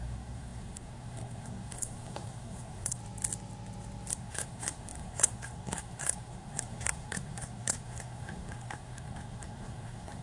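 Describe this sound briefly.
A rabbit crunching and chewing food.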